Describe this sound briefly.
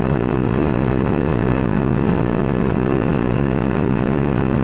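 Helicopter cabin noise in steady cruise flight: a constant low rumble of rotor and engine heard from inside the cabin, with a faint steady whine above it.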